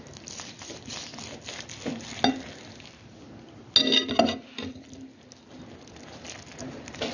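Knife and fingers cutting and prying open a boiled stuffed tripe on a ceramic plate: soft wet tearing, crackling and scraping, with a louder knock and scrape about three and a half seconds in.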